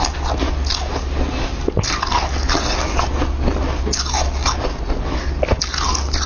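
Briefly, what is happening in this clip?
Irregular crisp crunching of shaved ice as a metal spoon digs into a heaped bowl of it and it is bitten and chewed. A steady low hum runs underneath.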